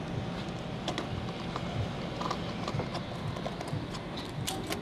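Steady low hum of a gas-station fuel pump running during refuelling, with scattered light clicks and knocks.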